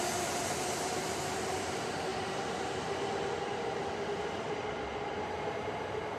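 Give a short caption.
E7/W7-series Hokuriku Shinkansen train pulling out of the station and gathering speed.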